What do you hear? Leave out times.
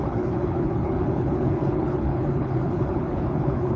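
Steady cabin roar inside a Boeing 737-800 in descent: engine and airflow noise with a constant low hum, and a few faint ticks.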